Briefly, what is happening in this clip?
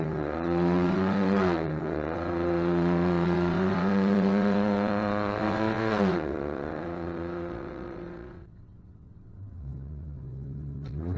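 BMW E46's engine under hard acceleration through its ZF 5HP19 automatic transmission.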